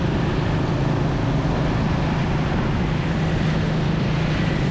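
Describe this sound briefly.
Motorcycle engine running steadily while riding, with a constant low hum under road and traffic noise.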